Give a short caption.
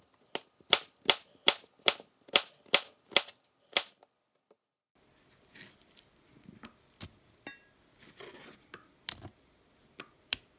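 A kitchen knife chopping peeled cucumber on a plastic cutting board.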